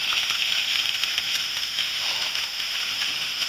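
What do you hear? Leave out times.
A pony's hooves and the wheels of a light two-wheeled cart crunching on a gravel road as the pony moves along in harness: a steady run of small crackles over a constant high hiss.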